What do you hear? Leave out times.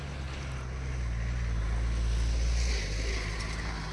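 Jeep driving past.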